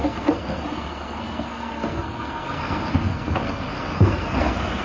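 Automated side-loader garbage truck's engine running while its hydraulic arm dumps a cart into the hopper and lowers it back down, with a sharp clunk about half a second in and a louder clunk about four seconds in.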